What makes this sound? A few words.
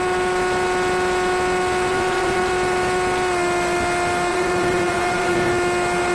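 electric motor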